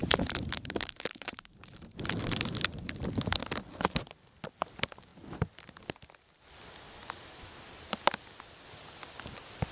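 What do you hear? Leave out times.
Plastic bag wrapped over a camcorder crinkling and crackling against the microphone in wind and rain: many sharp, irregular crackles over a steady hiss.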